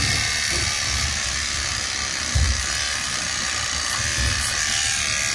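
Battery electric beard trimmer buzzing steadily as it cuts beard hair; its battery is running low. A brief low thump about two seconds in.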